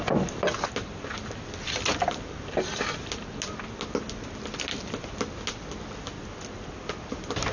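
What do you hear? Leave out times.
Cleaver chopping raw meat on a wooden chopping board.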